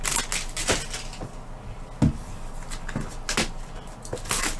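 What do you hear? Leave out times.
Gloved hands picking up and opening a cardboard trading-card box: scattered knocks and taps of the box against the table, with short bursts of rustling and tearing of cardboard and wrap.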